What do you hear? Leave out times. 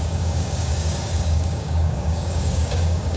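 Steady low rumble from the lit gas stove, with a few sharp metal clinks of pot lids being handled.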